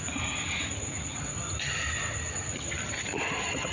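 Steady high-pitched insect chirping, crickets, with faint voices near the start and about three and a half seconds in.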